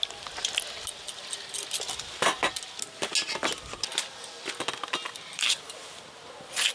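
Irregular light clinks and taps of wet eggplant slices and hands against stainless steel bowls and a steel plate during vegetable prep. The sharpest clinks come about three and a half and six and a half seconds in.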